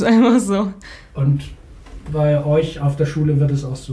stixe - zwei schuelerinnen
Produktion: Deutschlandradio Kultur/Norddeutscher Rundfunk 2009